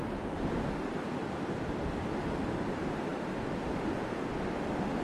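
Mountain trout river rushing over rocks: a steady, unbroken rush of flowing water.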